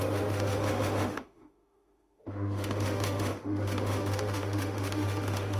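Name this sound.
sewing machine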